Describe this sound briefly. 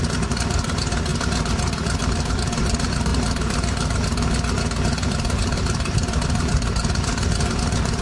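A loud engine idling steadily, with an even running pulse and no change in speed.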